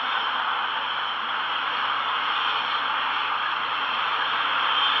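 Steady static-like hiss, even throughout, with a faint high whine entering near the end.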